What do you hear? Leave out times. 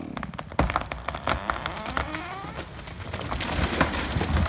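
Chainsaw cutting through the trunk of a large tree.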